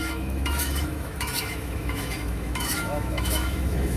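A metal spatula scraping across a large flat iron tawa in several short strokes, gathering up the cooked egg gravy, with light sizzling from the hot griddle. A steady low rumble runs underneath.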